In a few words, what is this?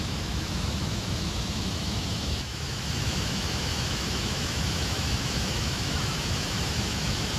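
waterfall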